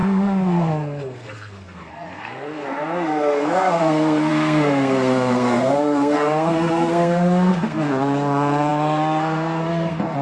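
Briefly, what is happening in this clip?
Rally car engine heard approaching, its note climbing and dropping repeatedly as the driver accelerates through the gears and lifts off.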